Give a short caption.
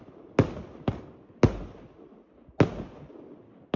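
A 144-shot, 25 mm fireworks compound cake (Pyrocentury El Señor) firing shell after shell.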